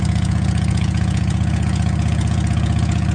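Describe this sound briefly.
2008 Harley-Davidson Rocker's 103-cubic-inch V-twin idling steadily while still a little cold, which the owner thinks might mean it is low on fuel.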